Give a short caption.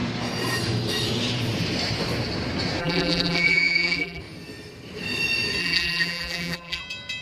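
Double-stack intermodal freight train rolling past a grade crossing: a steady rumble and clatter of wheels on rail.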